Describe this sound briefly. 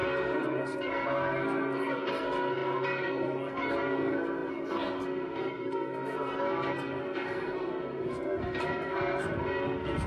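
Church bells pealing from a bell tower: many bells struck over and over, their tones overlapping and ringing on.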